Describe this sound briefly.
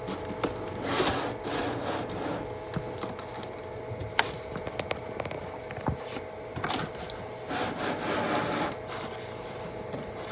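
A cardboard shoebox being handled and opened, with scattered light taps, knocks and scrapes of card on card.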